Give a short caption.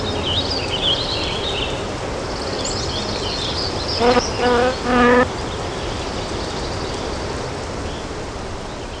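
A fly buzzing in short spurts.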